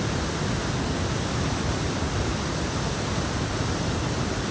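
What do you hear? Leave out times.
Flood-swollen waterfall and muddy river torrent rushing, a loud, steady noise that never lets up.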